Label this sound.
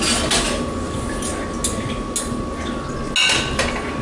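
dishes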